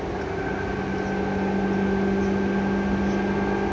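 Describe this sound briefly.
Seibu 2000-series electric train, set 2085F, heard from on board while running: a steady rolling noise with a traction-motor whine that holds several pitches, shifting slightly now and then.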